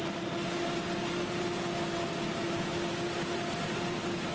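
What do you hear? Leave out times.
Claas Jaguar 970 forage harvester with V8 engine running under full load while chopping sorghum, a steady loud drone with a constant whining tone, mixed with a Deutz-Fahr tractor running alongside pulling the forage trailer.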